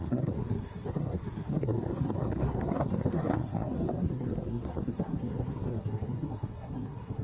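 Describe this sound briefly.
Suzuki 150 motorcycle's single-cylinder engine running as it is ridden along a rough dirt track, with road noise.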